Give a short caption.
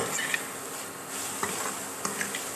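Steel spoon stirring grated radish in a frying pan on low flame.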